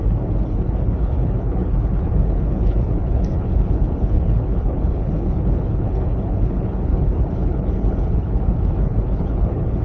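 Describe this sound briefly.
Steady low rumble of tyre, road and engine noise inside the cabin of a Genesis GV70 cruising on an expressway.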